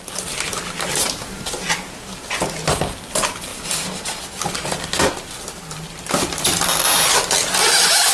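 A diecast metal crane model being handled and lifted from its packaging: sharp clicks and knocks of metal parts, the strongest about three and five seconds in, then a long scraping rustle of the styrofoam tray and plastic wrap near the end.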